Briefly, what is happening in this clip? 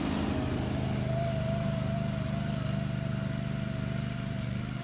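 Argo amphibious ATV's engine running as the machine drives, its pitch rising and falling with the throttle.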